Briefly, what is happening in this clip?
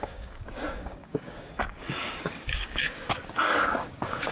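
Irregular crunching steps on a stony mountain trail: footsteps on rock and gravel, fairly quiet, with the occasional louder scuff.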